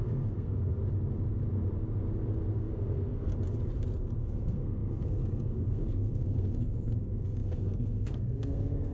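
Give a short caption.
Mini R56's four-cylinder engine with a decatted exhaust, heard from inside the car's footwell while driving, with steady road and tyre noise.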